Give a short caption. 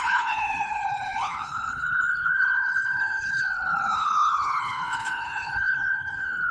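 Several emergency-vehicle sirens, ambulances among them, wailing together as a convoy approaches.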